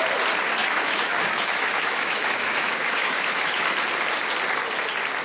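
Audience applauding, a steady dense clapping that begins to ease off near the end.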